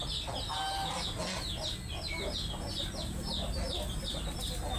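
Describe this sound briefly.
Farmyard chickens clucking, over a fast, high-pitched chirping that runs without a break, with scattered sharp clicks.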